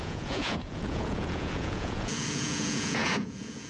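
Ka-52 attack helicopter heard from on board: its rotors and engines make a loud, dense rush with a rapid rotor beat and wind noise on the microphone. The sound changes abruptly a little over halfway through and drops slightly soon after.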